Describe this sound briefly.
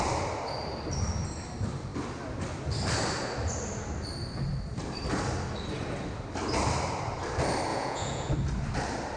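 Squash rally: the ball cracks off the rackets and the court walls again and again, with short high squeaks of shoes on the wooden court floor between the shots.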